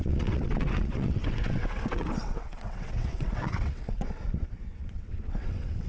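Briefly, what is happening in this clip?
Wind buffeting a rider-mounted camera's microphone as a mountain bike descends a dirt singletrack, with the tyres running over the ground and the bike rattling and knocking over bumps.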